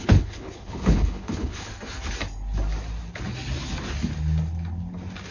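A cardboard box knocked down once, then scraping and rumbling as it is dragged and the speaker is worked against its polystyrene packing.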